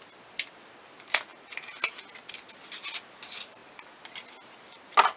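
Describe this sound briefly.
Cosmetic packaging being handled as a serum tube is taken out of its shiny box.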